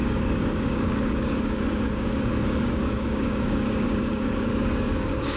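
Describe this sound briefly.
Mack MP7 inline-six diesel of a side-loader garbage truck idling steadily, heard inside the cab.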